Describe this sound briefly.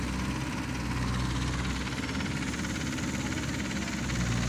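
Tractor engine running steadily.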